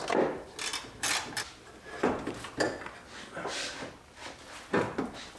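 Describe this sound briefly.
Ratchet wrench and metal car parts clinking and knocking in irregular short strikes as the radiator's mounts are undone so the radiator can be shifted.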